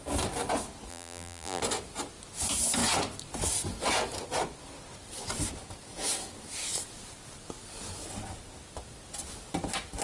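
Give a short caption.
A heater cover rubbing and scraping against the tumble dryer's metal back panel as it is shifted about to line up its screw holes, in a series of short scrapes.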